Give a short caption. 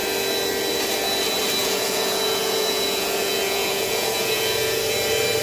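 Dirt Devil Dynamite corded stick vacuum running steadily, a continuous motor whine and rush of air as it is pushed over a wood floor.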